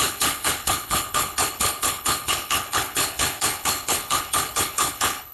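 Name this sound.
hammer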